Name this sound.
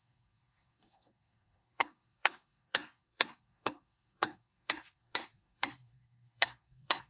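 mallet and chisel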